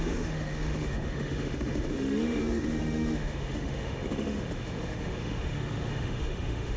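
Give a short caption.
KTM 300 XC single-cylinder two-stroke dirt bike engine being ridden, its pitch rising and falling many times as the throttle is opened and shut.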